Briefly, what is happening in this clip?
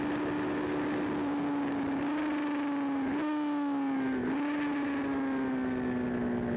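Sport motorcycle engine running hard at high revs with wind rushing past, heard from on the bike.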